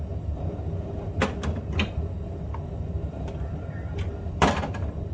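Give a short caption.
Sharp knocks and clicks of parts and tools being handled during work on a minivan's front blower motor.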